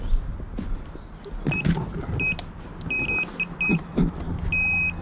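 Garrett AT Pro International metal detector sounding five high beeps of one pitch, two of them held a little longer, as the coil passes back and forth over a target that the detectorist takes for a coin. A few sharp knocks sound between the beeps.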